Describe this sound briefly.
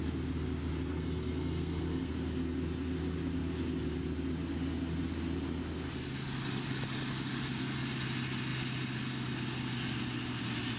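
A Claas Jaguar 960 forage harvester chopping maize and a Fendt tractor pulling a silage trailer, their engines running steadily under load.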